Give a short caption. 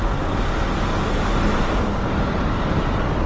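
Steady road and engine noise of a car being driven.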